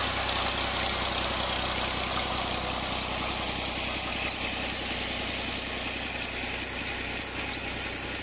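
New Holland Ghazi tractor's diesel engine running steadily at a constant speed, driving a tubewell water pump through its PTO shaft.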